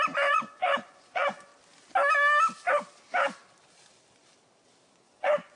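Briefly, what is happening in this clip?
Beagle hound giving tongue while trailing a rabbit.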